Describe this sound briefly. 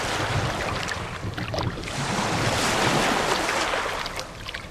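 Ocean surf: waves breaking and washing up the beach.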